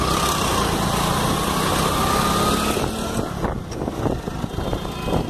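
A small engine running steadily under a thick wash of noise. About three and a half seconds in, the noise thins.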